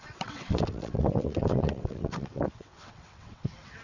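Muffled rumble of handling and wind on a phone microphone, loudest in the first half, with a few sharp knocks of a football being kicked and bounced.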